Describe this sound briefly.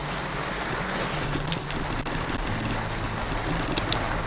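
Steady rush of wind on the microphone, mixed with a fat bike's tyres rolling over packed snow while riding downhill.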